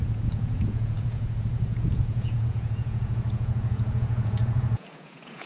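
Loud low rumble that cuts off abruptly about four and a half seconds in, leaving only faint clicks.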